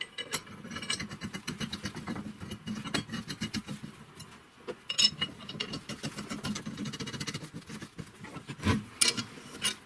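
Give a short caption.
Steel parts of a homemade bender, built from an old wheel bearing, clinking and scraping as plates, bolts and nuts are fitted and tightened with a wrench. There are many separate metallic clicks and knocks.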